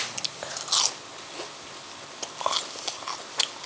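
Biting and chewing a crisp, freshly fried medu vada: a string of sharp crunches, the loudest about a second in.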